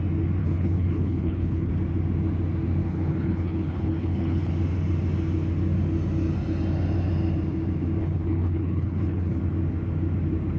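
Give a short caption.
Vehicle engine idling, heard from inside the cabin.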